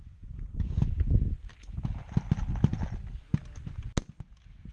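Rifle shots cracking on the firing line: one sharp report right at the start and another about four seconds in. Between them is a stretch of low rumbling and small clicks and knocks close to the microphone, which is the loudest part.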